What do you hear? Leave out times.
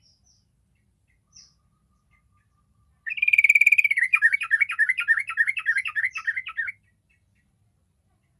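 Yellow-vented bulbul singing.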